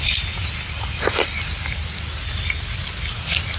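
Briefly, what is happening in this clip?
Macaque biting and chewing a piece of fruit.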